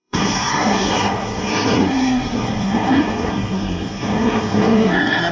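A short test-tone beep cuts off at the start. Then a Ford Mustang sports car's engine revs over and over, its pitch rising and falling with each rev.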